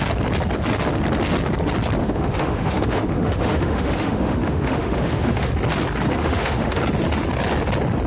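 Wind buffeting the microphone at an open train doorway over the steady running noise of an express train at speed, with a Mumbai suburban EMU local passing close on the adjacent track.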